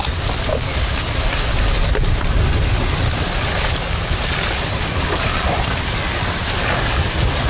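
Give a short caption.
Pot of fish-egg curry simmering over an open wood fire while being stirred: a steady rain-like hiss with scattered small crackles.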